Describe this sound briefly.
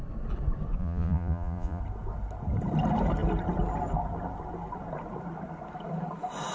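Scuba diver breathing through a regulator underwater: bubbling, gurgling exhalations.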